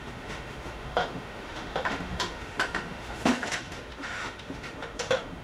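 Irregular sharp metallic clinks and knocks, about ten over a few seconds, from hand tools and metal outboard parts being handled during reassembly.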